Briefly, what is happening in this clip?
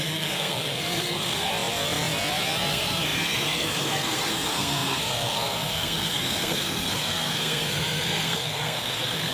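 A pack of two-stroke underbone racing motorcycles revving hard together, many engines buzzing and rising and falling in pitch at once.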